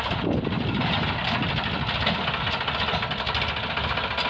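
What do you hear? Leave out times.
Farmtrac 45 tractor's diesel engine running steadily as it hauls a loaded trailer over rough field ground.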